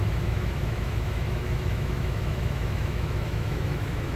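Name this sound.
machine rumble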